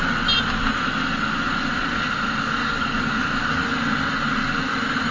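A freshly serviced Jawa motorcycle running steadily on the road, a smooth, even engine and road drone, heard from the handlebar camera. A short high beep sounds about half a second in.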